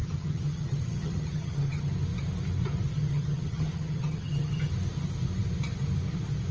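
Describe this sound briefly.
Metal spatula scraping and clicking on a large flat iron tawa as egg rice is stirred and fried, a few sharp taps scattered through, over a steady low rumble from the cooking burner and kitchen.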